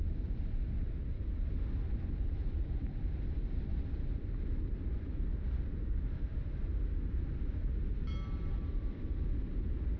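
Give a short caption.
Car driving at speed: a steady low rumble of tyre and wind noise.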